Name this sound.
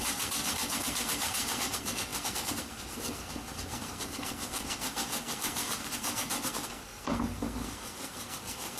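paintbrush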